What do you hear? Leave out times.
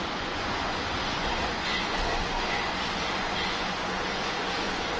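Metro train running at speed through a tunnel, heard from inside the passenger car: a steady rumble of wheels on rail and running gear, swelling briefly louder a few times.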